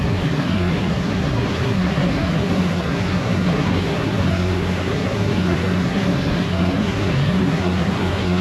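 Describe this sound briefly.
A harbour ferry's engines running steadily at cruising speed, a constant low hum, over the rushing of the churning propeller wash and wake behind the stern.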